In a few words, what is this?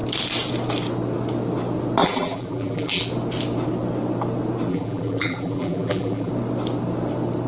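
crab shell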